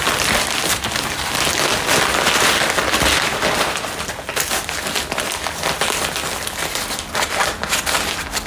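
Sego gele headwrap fabric rustling and crinkling as it is pulled and gathered around the head. The sound is loudest about one and a half to two and a half seconds in, then thins to lighter, scattered crinkles.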